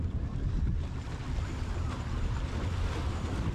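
Wind buffeting the microphone with a steady low rumble, over small waves washing against the rocks at the foot of a seawall, the wash growing a little louder in the second half.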